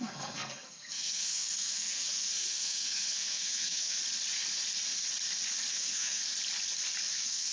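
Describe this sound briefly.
Bathroom sink tap running, with water splashing over a hand held under the stream.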